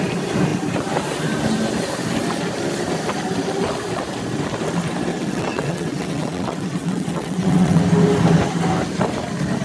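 A steady engine hum that swells about seven and a half seconds in, with a few faint clicks from a knife working into the rubber casing of a tractor tire.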